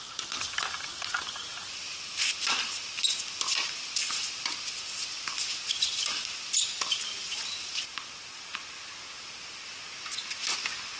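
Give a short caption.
Tennis play on an outdoor hard court: several sharp pops of racket strings hitting the ball and the ball bouncing, among many small scattered ticks and scuffs.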